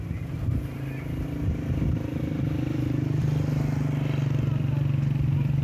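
A motor vehicle's engine running at a steady pitch, growing louder about two and a half seconds in and then holding level.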